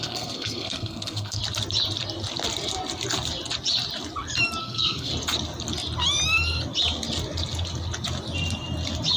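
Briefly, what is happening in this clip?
Kittens eating wet food from paper plates: faint, quick lapping and chewing clicks.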